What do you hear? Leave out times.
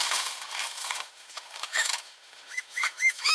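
Galvanised steel cattle crush rattling and clanking in irregular bursts as weanling calves shift inside it while being held for dosing, with short high squeaks in between.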